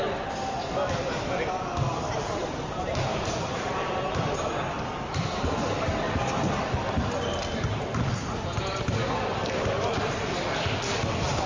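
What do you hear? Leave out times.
Basketballs bouncing on a gym court amid many people's voices chattering.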